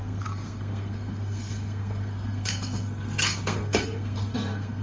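Tableware clinking: a few light knocks of utensils on plates, mostly in the second half, over a steady low hum.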